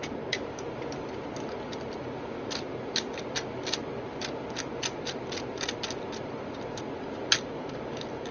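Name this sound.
toy remote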